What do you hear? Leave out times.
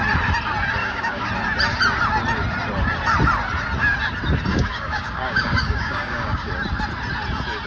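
A huge flock of snow geese calling all at once: a constant dense din of overlapping honks and yelps.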